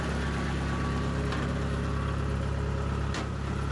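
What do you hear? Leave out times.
Kubota DC-70G combine harvester's diesel engine running steadily.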